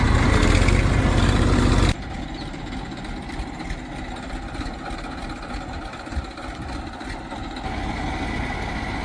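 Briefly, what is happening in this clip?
Diesel engine of a backhoe loader or farm tractor running steadily, at or near idle.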